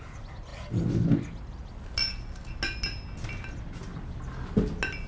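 Crockery and cutlery clinking as breakfast is handled and set on a tray: several light ringing clinks in the middle, a dull knock about half a second in, and another knock and clink near the end.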